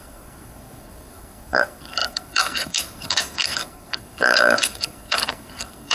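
Whitetail deer grunt call blown twice: a short grunt about one and a half seconds in and a longer one a little before the end, imitating a rutting buck. Sharp clicks and knocks fall between and around the grunts.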